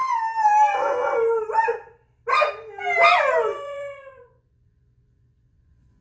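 A dog howling in two long, wavering howls. The first slides down in pitch, and the second rises and then falls. This is the distressed howling of a dog left home without its people.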